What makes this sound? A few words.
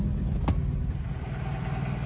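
car engine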